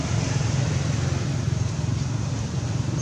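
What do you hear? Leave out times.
Loud, steady outdoor rumble with a hiss above it, without any clear call or knock standing out.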